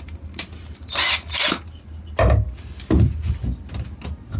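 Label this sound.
cordless drill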